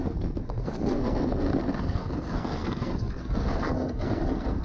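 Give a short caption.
Mountain bike rolling fast down a snow-covered dirt trail.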